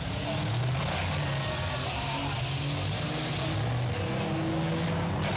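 Several demolition derby cars' engines running and revving together on the dirt arena, a steady loud engine drone.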